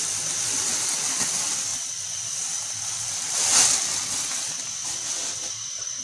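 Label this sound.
sugar pouring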